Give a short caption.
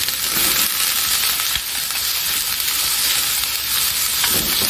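Chicken breast and cabbage sizzling in a frying pan as they are stir-fried with chopsticks, a steady hiss.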